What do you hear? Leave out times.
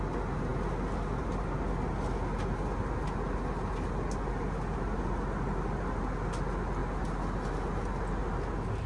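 Steady in-flight cabin noise of an Airbus A321neo: an even rush of airflow and engine rumble, with a few light clicks in the first part.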